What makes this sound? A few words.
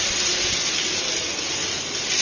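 frying food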